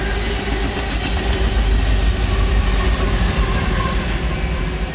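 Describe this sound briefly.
Freight train rolling past.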